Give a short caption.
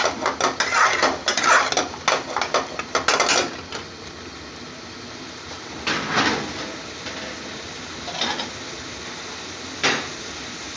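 Metal spoon stirring a thick chicken and lentil curry in a metal frying pan, scraping and clinking against the pan, over a steady sizzle of the curry cooking on the gas flame. The stirring comes in busy flurries.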